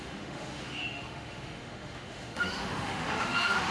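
Street ambience with road traffic noise, growing louder about two and a half seconds in, with faint voices in the background.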